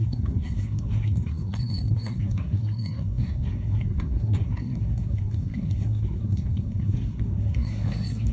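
Two cats, a British shorthair and a lynx point Siamese kitten, chewing and smacking wet cat food from ceramic bowls: a steady stream of small, irregular wet clicks over a low steady hum.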